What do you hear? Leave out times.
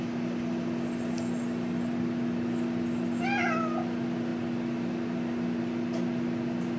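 Microwave oven running with a steady hum that cuts off suddenly.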